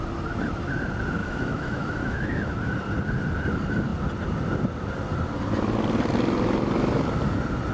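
Motorcycle on the move: steady engine drone and wind rush, with a thin whine that edges up in pitch near the end.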